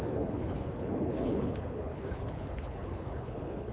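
Steady low rumbling background noise outdoors, with no distinct events.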